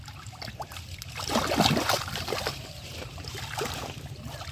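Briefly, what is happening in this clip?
Hands groping and splashing in shallow muddy water, with irregular trickling and sloshing.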